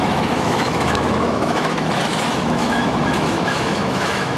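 Steady street traffic noise: an even, continuous rumble and hiss of passing vehicles.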